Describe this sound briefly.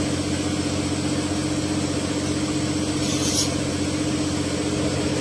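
Off-road buggy's engine idling steadily.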